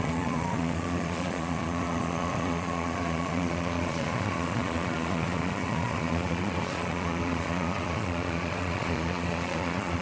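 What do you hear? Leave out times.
Heavy diesel engines of a concrete mixer truck and a concrete pump truck running steadily under load while concrete is being discharged into the pump.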